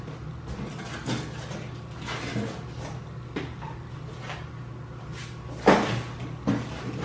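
A large cardboard shipping box and its contents being handled: rustling and scattered knocks as items are pulled out of it, the loudest knock about five and a half seconds in.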